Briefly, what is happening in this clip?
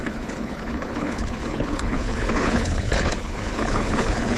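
Trek Fuel EX 8 full-suspension mountain bike ridden down a dirt trail: a steady rumble of tyres on dirt with scattered rattles and clicks from the bike over bumps, and wind on the camera microphone.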